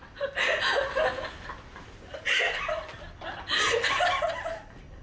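Two women laughing in several bursts.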